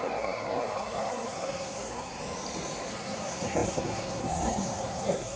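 Steady murmur of a large outdoor crowd, with a zipline trolley running along its steel cable overhead. The trolley gives a rolling whir that swells about three and a half seconds in and fades over the next second or so.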